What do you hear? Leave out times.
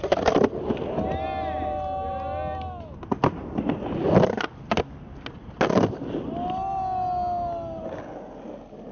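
Skateboard tricks on banks and ledges: sharp pops, landings and wheel clacks.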